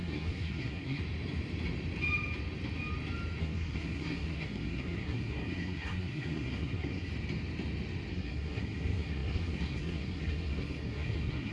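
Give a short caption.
Covered hopper cars of a freight grain train rolling past: a steady, even rumble of steel wheels on the rails. A few brief high squeaks are heard over it.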